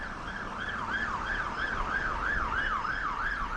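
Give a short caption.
London Fire Brigade fire engine sirens.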